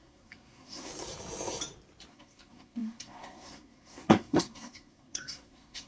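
Chopsticks clicking and scraping against a small ceramic bowl during eating, with two sharp clinks about four seconds in and a few lighter clicks after. A soft hissing noise runs for about a second near the start.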